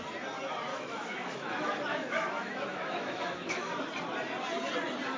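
Many people talking at once in a large hall: a steady hubbub of guests' overlapping chatter, with no single voice standing out.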